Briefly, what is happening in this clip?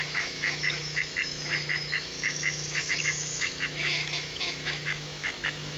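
Mallards calling.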